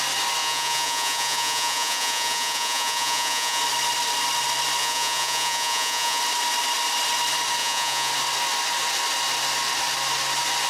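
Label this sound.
server fan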